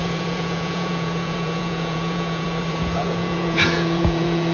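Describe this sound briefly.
Makita battery chargers with their cooling fans running, a steady hum while the batteries charge.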